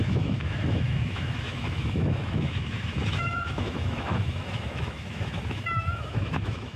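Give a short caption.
Mountain bike descending a wet, muddy trail: continuous tyre and rattling noise, thick with knocks as the bike runs over rough ground.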